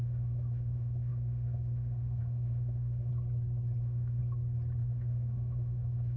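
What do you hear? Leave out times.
Aquarium filter running underwater inside the tank: a steady low hum with a constant wash of moving water.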